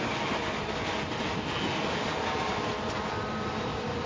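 A field of two-stroke racing kart engines buzzing steadily at a distance, a faint, even drone.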